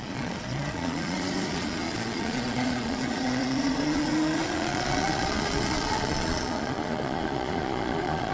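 The 48-volt, 2,000-watt electric motor of a converted Razor MX400 mini bike whining under throttle: its pitch climbs steadily for several seconds as the bike gathers speed, then holds level. Wind and tyre noise hiss underneath.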